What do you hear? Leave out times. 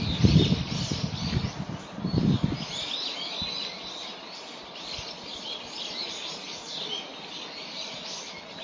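Small songbirds chirping and twittering continually, many short high calls overlapping.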